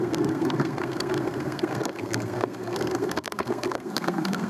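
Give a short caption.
Rain falling, with many sharp drop taps over a steady low hum.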